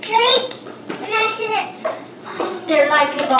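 A young child's high-pitched voice, three short phrases that are not clear words.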